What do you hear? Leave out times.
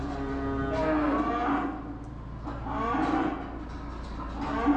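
Several beef cows mooing over and over, their calls often overlapping, with occasional short sharp knocks.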